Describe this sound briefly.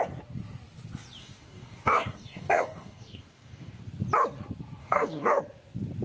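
Young Rottweiler barking about a dozen times in short, sharp barks at irregular intervals.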